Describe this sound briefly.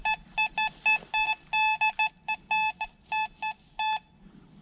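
Fisher F22 metal detector beeping in a quick, uneven run of short beeps, all at one pitch, as it signals a target in the ground.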